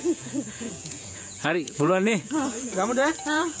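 A person's voice making wordless, drawn-out calls in several separate bouts, louder from about one and a half seconds in, ending in a 'hmm'.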